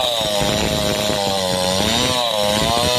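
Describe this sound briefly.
Two-stroke chainsaw ripping a log lengthwise into planks.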